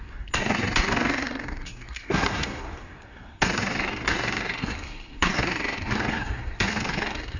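Taurus TS9 9mm pistol firing single shots, about five spaced a second or more apart with a longer gap after the first. Each shot rings on and decays for about a second off the concrete walls of the range bay.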